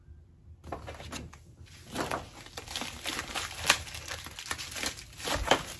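Packaging crinkling and rustling as chair parts are handled, starting about half a second in, with a few sharper crackles.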